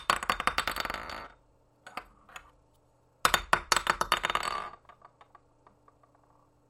Sound effects > Objects / House appliances
FOLYProp-Blue Snowball Microphone, CU Snail Shell, Clatter Nicholas Judy TDC
A snail shell clattering.
Blue-brand, Blue-Snowball, clatter, foley, shell, snail